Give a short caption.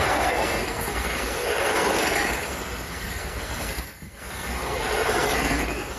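NJ Transit commuter train of a locomotive and bilevel coaches passing at speed.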